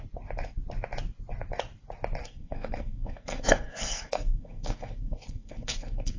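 Close-up clicks and taps of a small plastic pump-spray bottle of OUAI leave-in conditioner being handled and pumped, with a short spray hiss about halfway through.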